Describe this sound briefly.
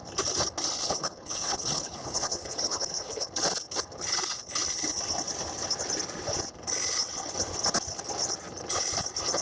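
Electric wood lathe spinning a heart pine handle blank while a turning tool cuts it, a continuous rough, hissing scrape. It drops out for an instant many times and comes straight back as the tool lifts off and bites into the wood again.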